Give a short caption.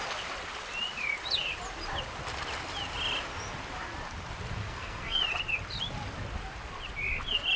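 Small birds calling: a scattering of short chirps and quick rising-and-falling whistles, over a steady hiss of wind and sea.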